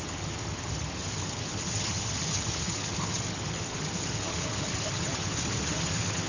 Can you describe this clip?
midnight grasshopper
A foreground grasshopper around midnight. Other grasshopper further.
Some light wind makes high dry gasses wrinkling. A faraway dog
Nivillac, France, jully 2022
Recorded with a pair of Clippy EM 172 in an AB setup
recorded on Sounddevixe mixpre6
nature, Britany, France, night, insects, crickets, ambiance, grasshopper, summer, field-recording, hot